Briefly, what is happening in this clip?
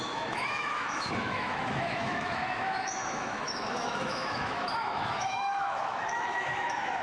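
Basketball game on a hardwood gym floor: the ball bouncing and short high-pitched sneaker squeaks, over steady crowd chatter and shouts that echo in the large gym.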